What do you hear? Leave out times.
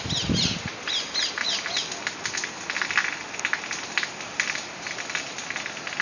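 Rainwater dripping and pattering steadily just after a heavy downpour, in many small ticks.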